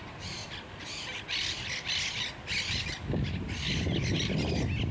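Monk parakeets giving a rapid series of harsh, grating squawks, about two a second. A low rumble joins about halfway through.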